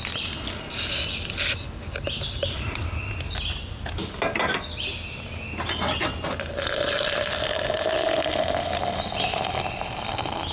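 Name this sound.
pouring water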